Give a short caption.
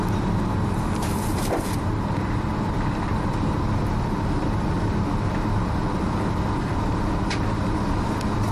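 Airbus A380 engines at takeoff power, heard inside the cabin during the takeoff roll.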